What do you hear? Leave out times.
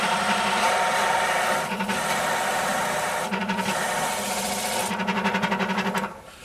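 Bench drill press with a two-arm circle cutter cutting a disc out of a wooden board.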